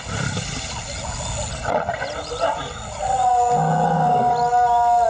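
An African lioness calling her pride: one long, drawn-out call starting about three seconds in and holding to the end, louder than the softer sounds before it.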